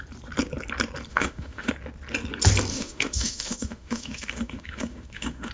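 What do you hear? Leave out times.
Close-up eating sounds of Korean cold noodles (naengmyeon) in broth: wet slurping and chewing with many short clicks.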